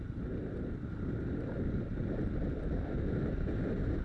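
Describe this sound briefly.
Heavy wind buffeting on the microphone of a motorcycle-mounted camera while riding a gravel track, with the bike's running and the tyres' rumble mixed into a steady low roar.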